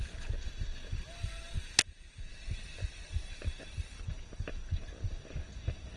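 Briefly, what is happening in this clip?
Mountain bike descending a rough dirt trail: a dense, uneven run of low thumps and knocks as the bike and the rider-worn camera jolt over the ground.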